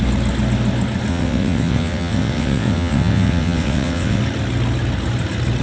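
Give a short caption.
Motorboat engine running steadily with a deep, even hum.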